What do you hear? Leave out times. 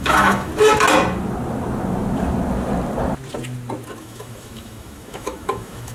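Pressed-steel toy truck body and cab being handled on a wooden workbench.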